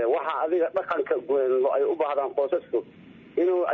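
Speech: a single voice talking, with a short pause near the end.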